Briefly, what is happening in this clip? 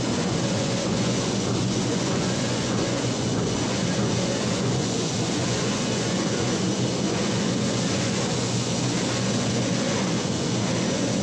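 UV flatbed printer running: a steady whir of fans and motors.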